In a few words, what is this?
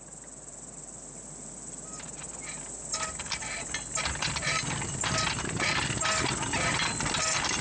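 cricket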